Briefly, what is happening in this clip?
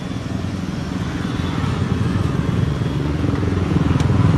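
Street litter vacuum cleaner running steadily while its hose nozzle sucks up roadside litter, with occasional sharp clicks.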